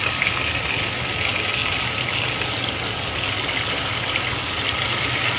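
Whole sardines frying in hot oil in a non-stick frying pan: a steady crackling sizzle with scattered small pops.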